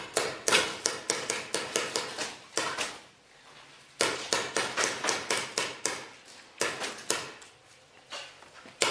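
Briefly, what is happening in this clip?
Rapid paintball fire.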